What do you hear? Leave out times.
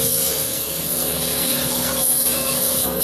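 Gravity-feed paint spray gun hissing steadily as it sprays, over a steady low hum.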